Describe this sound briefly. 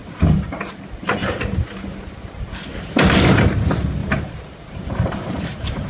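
Casters under a Craftsman table saw on a wooden caster stand rolling over concrete: irregular knocks and rattles.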